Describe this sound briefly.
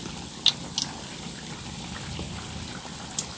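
Battered banana fritters deep-frying in a pan of hot oil.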